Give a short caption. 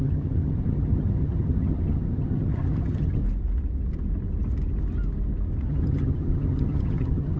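Steady low rumble of engine and airflow noise inside the cabin of an Airbus A321neo.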